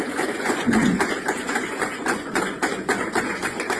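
A small group of people applauding with dense, irregular hand claps.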